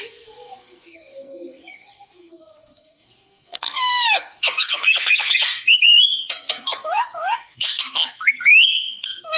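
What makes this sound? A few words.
parakeet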